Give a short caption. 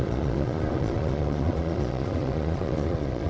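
A car being driven: steady engine and road noise.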